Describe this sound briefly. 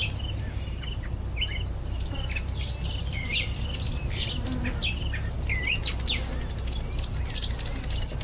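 African bush ambience.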